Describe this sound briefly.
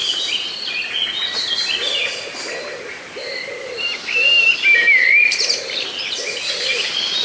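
Several songbirds singing at dusk: short, varied whistled phrases overlapping throughout.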